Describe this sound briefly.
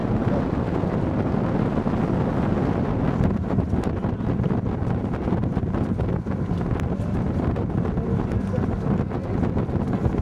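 Wind buffeting the microphone on the deck of a sailing barge: a steady, loud rushing noise.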